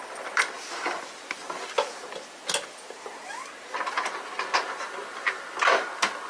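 Scattered light clicks, taps and rustling of cables and plastic connectors being handled while a modem is hooked up, with the sharpest click about five and a half seconds in.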